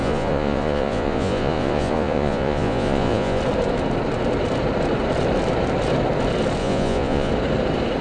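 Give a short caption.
Steady in-cabin driving noise of a car moving along a street: engine and tyre rumble with a band of road roar and no sudden events.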